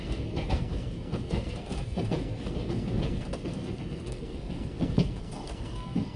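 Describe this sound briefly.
Electric commuter train running, heard from inside the carriage.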